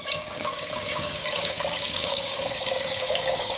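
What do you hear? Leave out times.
Water pouring in a steady stream from a ceramic jug into an earthenware pot, filling it.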